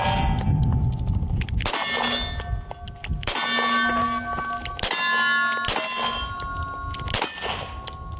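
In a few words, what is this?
pistol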